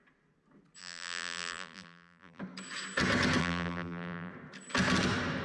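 A Makita 18V cordless impact driver drives screws into oak in four short bursts: about a second in, about three seconds in, about five seconds in, and near the end. Each burst is a rapid rattle of hammer blows, with a high motor whine as the trigger is pulled.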